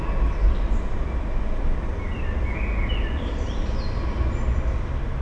resonances and traffic sounds below Pont Bleue
(Olympus LS5, PrimoEM172)